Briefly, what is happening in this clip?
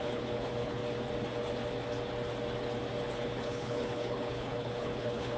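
A steady mechanical hum, like a running fan or air-conditioning unit, with two steady mid-pitched tones and a low drone that do not change.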